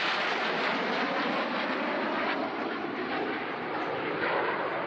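Loud, steady rushing jet noise from F-16 fighters and their Pratt & Whitney F100 turbofan engines as they fly past overhead, easing slightly about four seconds in.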